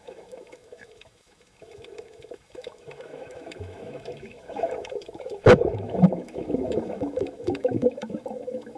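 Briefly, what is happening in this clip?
Muffled underwater water movement, sloshing and surging in waves, heard with the microphone under the surface.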